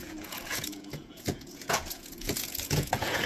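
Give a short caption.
Trading cards and their packaging handled on a table: scattered clicks and rustles.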